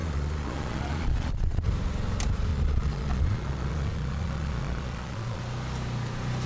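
Can-Am side-by-side UTV driving across a field, its engine running with a steady low drone, louder for a couple of seconds near the start.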